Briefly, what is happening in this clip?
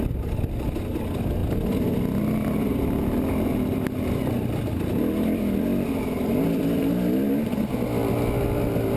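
Dirt bike engine running under load along a rough trail. Its revs rise and fall again and again as the throttle is worked.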